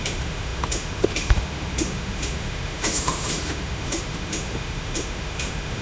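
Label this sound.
cuckoo clock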